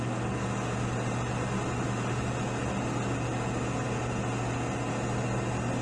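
Milling machine running steadily, its spindle turning a slot cutter that is cutting the extractor slot into the steel breech end of a rifle barrel. A steady hum with a constant low tone.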